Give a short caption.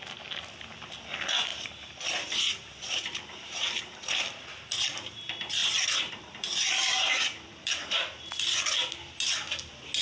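Metal spatula stirring and scraping chhena with sugar and ghee against the bottom of a karahi on the heat, over a faint steady sizzle.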